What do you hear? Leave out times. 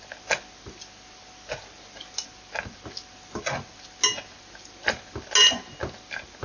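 A wire potato masher mashes cooked blueberries in a metal saucepan, making soft squelches and scattered light clicks of metal on metal. A sharper knock comes late on.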